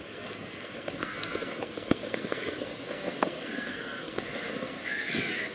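A crow cawing several times, short harsh calls, with a few faint clicks of small tools being handled.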